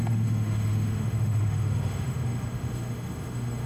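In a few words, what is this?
hum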